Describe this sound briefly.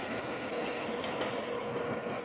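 A train passing, its wheels clicking rhythmically over the rail joints under a steady rumble.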